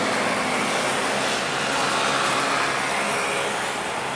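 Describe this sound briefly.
Heavy diesel trucks and other traffic driving past on a highway.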